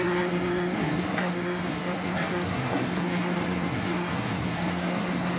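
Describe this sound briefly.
Bakery machinery running with a steady low hum and drone, with a few short knocks and clatters.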